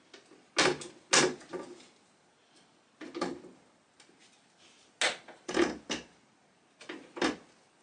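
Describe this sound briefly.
Thin nailed-on seat board of an old wooden rocking chair being pried and wrenched loose from the frame by hand and with a screwdriver: a series of irregular wooden knocks, clunks and short scrapes.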